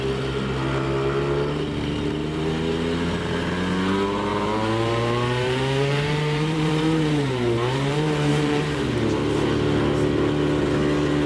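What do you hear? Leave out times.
Motorcycle engine running as the bike is ridden, its pitch held steady at times and rising and falling with the throttle.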